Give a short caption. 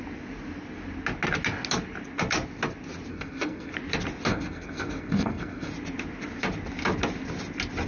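Irregular clicks and knocks of plastic and metal parts being handled inside the opened front of a Sharp AR-6023N copier.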